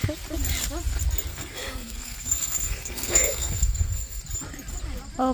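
A young woman's soft, stifled laughter and small voice sounds, with a low rumble underneath; a louder spoken word comes near the end.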